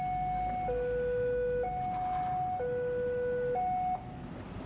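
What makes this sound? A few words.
level crossing alarm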